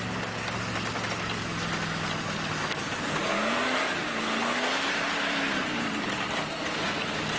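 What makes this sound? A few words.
4x4 engine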